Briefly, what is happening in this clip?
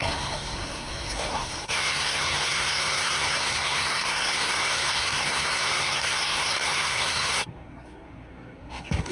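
Minced beef and peas sizzling in a non-stick pan while being stirred.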